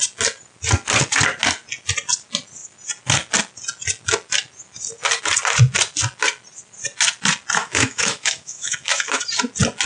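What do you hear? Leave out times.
A deck of tarot cards shuffled by hand: rapid runs of card slaps and clicks, broken by short pauses.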